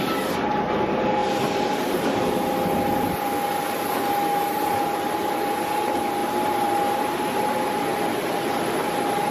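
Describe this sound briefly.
A parked jet airliner running on the apron: a steady high whine over a loud, even rushing noise, unchanging throughout.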